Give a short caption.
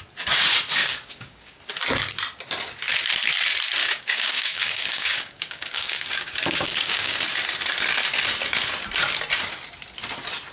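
Thin 3D-printed plastic support material being snapped and peeled by hand off a printed pattern. It makes irregular cracking and crackling in quick clusters, with short pauses between them.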